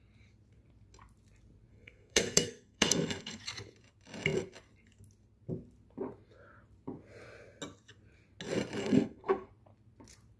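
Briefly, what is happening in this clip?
Metal fork clinking and scraping against a plate at irregular intervals as mashed potato and sausage are scooped up and eaten.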